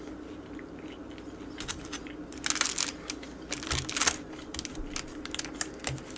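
Close-up chewing of chicken wings, with scattered clicks and crinkles from a plastic fork picking through a foil-lined foam takeout box, over a faint steady hum.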